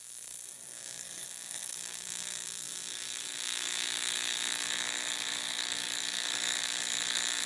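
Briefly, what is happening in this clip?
AC TIG welding arc on aluminum from a balled pure tungsten electrode, a steady electric buzz with a hiss on top.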